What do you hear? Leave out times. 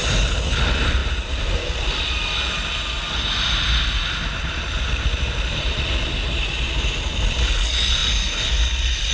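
Zip-line trolley's pulley wheels running along the steel cable with a steady high-pitched whine, over a low rush of wind buffeting the microphone.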